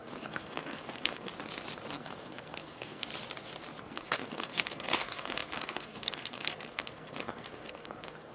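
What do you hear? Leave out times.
Crinkly pet play tunnel crackling and rustling as Chihuahua puppies move in and against it, in irregular bursts of crinkling.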